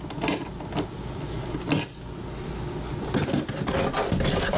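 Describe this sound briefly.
Light clicks, clinks and scrapes of a metal ceiling light fixture and its wiring being handled and fastened to the ceiling box.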